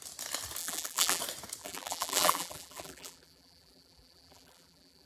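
Plastic trading-card pack wrapper crinkling as football cards are handled, a dense crackle of small clicks that stops about three seconds in.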